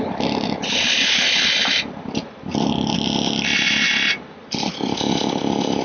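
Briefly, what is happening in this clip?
A pencil scratching along the surface of a green, spalted aspen lathe blank, marking layout lines.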